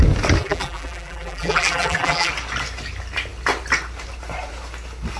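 Bath water splashing in a bathtub as a wet Rottweiler puppy moves about in it, with a sharp thump about a third of half a second in and scattered knocks after.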